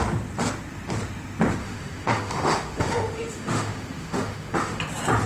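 A series of irregular knocks and clunks, about ten over six seconds, in a horse stable: hooves shifting on the concrete aisle and grooming gear being handled.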